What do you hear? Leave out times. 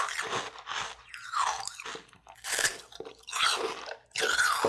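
Crunching bites and chewing of a piece of blue candy, heard as a string of separate crisp crunches.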